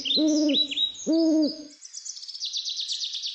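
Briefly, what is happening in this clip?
Birdsong.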